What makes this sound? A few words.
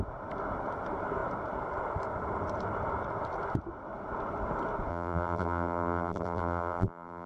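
underwater water noise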